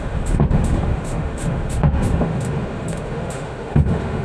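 Aerial firework shells bursting: three booms, about a half, two, and three and a half seconds in, over a steady low rumble.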